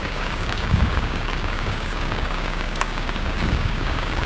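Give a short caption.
Steady rain falling.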